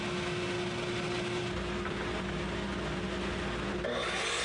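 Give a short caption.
Miter saw cutting through plywood: a steady motor whine under the rasp of the blade in the wood.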